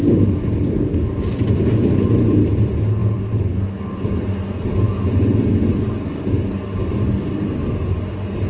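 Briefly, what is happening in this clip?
Steady low engine rumble with a constant hum on a ferry's enclosed car deck, heard from inside a car idling in line behind other vehicles.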